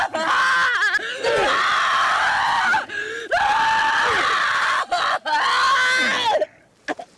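A woman screaming and wailing in distress: long, loud, wavering cries broken by short gasps for breath. They stop near the end.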